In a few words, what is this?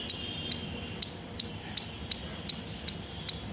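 chirping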